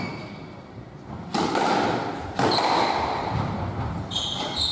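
Squash rally: the rubber ball cracking off rackets and the court walls, two loud hits about a second apart ringing in the enclosed court, then shoes squeaking on the wooden floor with more hits near the end.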